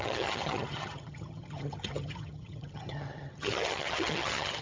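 Water sloshing and splashing as a hooked muskie thrashes at the surface. There is a splash right at the start and a bigger, louder one about three and a half seconds in.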